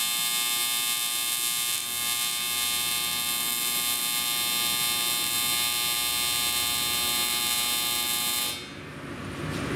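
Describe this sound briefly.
AC TIG welding arc on aluminum, a steady electric buzz as the torch melts the bead and filler rod.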